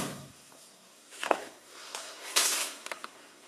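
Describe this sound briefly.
Scattered clicks and knocks of plastic parts being handled on a front-loading washing machine.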